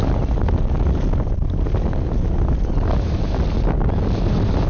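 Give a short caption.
Wind buffeting a handheld action camera's microphone as a skier picks up speed downhill, mixed with skis scraping over packed snow.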